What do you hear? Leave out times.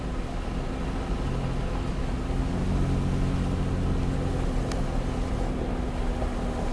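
Vehicle driving, with a steady low engine and road rumble.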